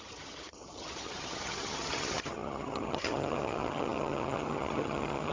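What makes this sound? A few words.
rushing noise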